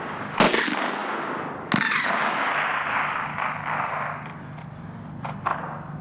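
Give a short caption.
Lewis Mk 1 .303" light machine gun fired one shot at a time.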